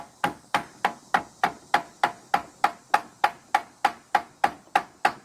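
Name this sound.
hammer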